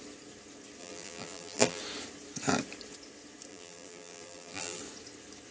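Two small clicks about a second apart, as multimeter test probes and clip leads are handled against a voltage-reference circuit board's terminals, over a faint steady hum.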